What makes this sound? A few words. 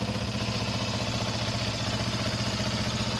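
ATV engine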